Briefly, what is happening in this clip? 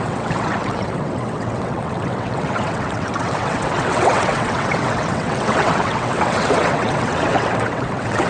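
Soft ocean waves breaking and washing up on a beach.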